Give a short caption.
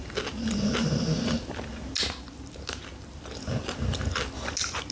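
Eating shrimp summer rolls: the soft rice paper roll is bitten, the lettuce and vegetables inside crunch, and wet chewing clicks and smacks follow.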